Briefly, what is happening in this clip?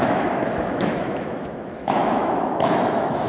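Irregular thuds of balls being struck, each ringing out in a large echoing hall, over a constant background of indistinct voices.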